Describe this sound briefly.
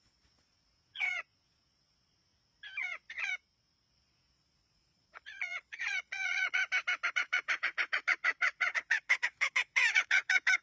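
Red junglefowl hen calling in long runs of fast, evenly spaced clucks, the kind of hen call used to lure wild junglefowl.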